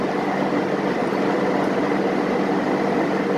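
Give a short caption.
Loud, steady drone of running engine-room machinery aboard a ship: several constant hum tones over an even wash of noise.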